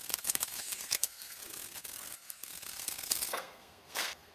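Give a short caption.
A brush scraping and dabbing wet tile grout onto a rough cement-coated styrofoam rock surface, in quick repeated strokes.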